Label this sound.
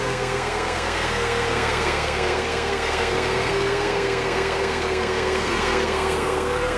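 forklift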